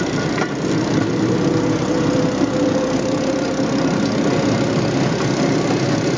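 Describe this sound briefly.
Small petrol engine of a motorized rail draisine running steadily as it rolls along the track, with the wheels clattering over the rails.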